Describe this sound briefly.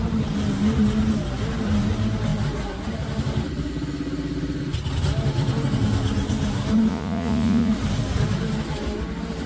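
Petrol walk-behind lawn mower engine running steadily under load as it cuts through long, thick grass, its pitch wavering slightly as the load changes.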